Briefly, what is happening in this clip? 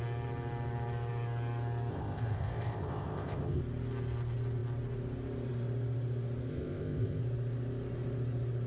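Diamond Twin Star's twin engines, heard inside the cabin, running up to takeoff power.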